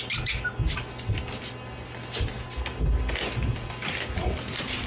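Small puppies moving about on fleece bedding: soft scuffs and rustles with a few light knocks and thumps, the biggest about three seconds in.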